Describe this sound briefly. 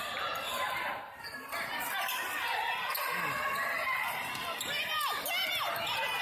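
Basketball game on a hardwood gym floor: a ball bouncing and sneakers squeaking on the court.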